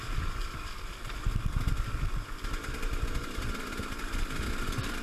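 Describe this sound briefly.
Enduro dirt bike engine being ridden, its pitch repeatedly climbing as the throttle opens and dropping back on the shifts or on closing the throttle. Low rumble and knocks run underneath.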